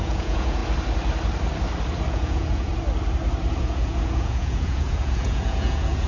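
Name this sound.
yacht engine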